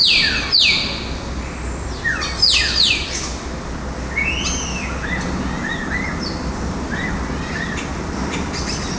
Soundscapes > Nature
Starlings chattering in a metal shed
A field recording of starlings singing in a metal-framed open-walled building. Recorded in Fort Walton Beach, Florida on 17th September 2010 on an Edirol R-09 field recorder.
chattering, shed, bird, reverb, starlings, wildlife, singing, nature